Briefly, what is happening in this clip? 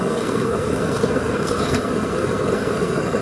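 A steel spoon stirring and scraping dry puffed rice around a metal pan, with a few sharper scrapes and clinks against the pan, over a steady rushing noise.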